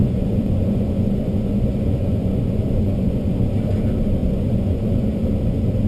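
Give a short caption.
Steady rush of airflow inside an ASK-21 glider's cockpit during an aerotow, with the low drone of the towing Piper's engine ahead.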